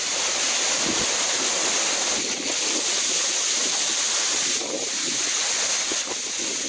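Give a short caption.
Strong hurricane wind, about 40 mph gusting to 60, rushing and gusting through palm fronds in rising and falling waves of sound, with the wind buffeting the microphone.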